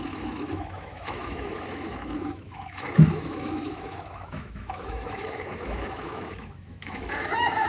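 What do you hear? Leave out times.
Milk squirting from a cow's teats into a stainless steel pail during hand-milking.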